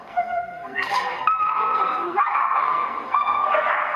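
A border collie giving a run of high-pitched, drawn-out yelping barks, about four in a row, each lasting close to a second, the excited calling of a dog working an agility course.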